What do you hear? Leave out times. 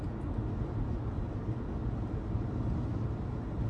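Car driving on a highway: a steady low rumble of tyres and engine.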